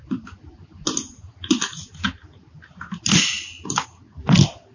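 Irregular clicks and taps from a computer keyboard and mouse as a drawing program is worked, the loudest about three and a half seconds in.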